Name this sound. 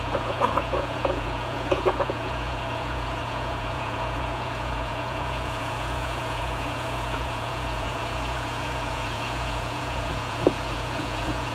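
appliance hum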